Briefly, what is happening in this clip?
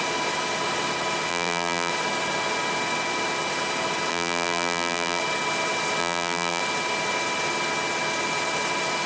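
Helicopter engine and rotor noise heard from on board: a steady rushing drone with several steady turbine whine tones, unchanging throughout.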